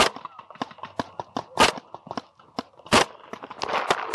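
Paintball marker firing three loud single shots at irregular intervals of about a second and a half, among many fainter pops and snaps from other markers firing across the field.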